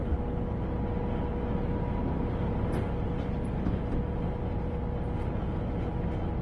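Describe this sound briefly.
Scania truck driving at a steady speed, heard from inside the cab: a constant engine drone and road rumble with a steady whine, and a few brief thumps.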